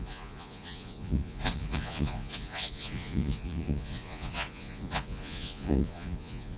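A screwdriver tip prying and scraping at the small metal grid parts of a disassembled CRT electron gun, giving scattered sharp metallic clicks and ticks, about half a dozen in all, over duller handling noise.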